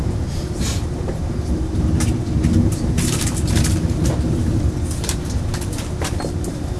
Soundscapes > Indoors
Inside an AVE/TGV train - Dentro de un tren AVE
Interior de un tren AVE durante su salida de la estación y posterior marcha. Sonido de conversaciones lejanas, movimiento del vagón, etc. Editado para eliminar marcas demasiado evidentes que pudieran inutilizar la pista como fondo para cine/podcast. Interior of an AVE train during its departure from the station and subsequent movement. Sound of distant conversations, carriage motion, etc. Edited to remove any overly obvious markers that could render the track unusable as background audio for film/podcast.
trip, ave, wagon, rail, railway, tren, travel, train, viaje, tgv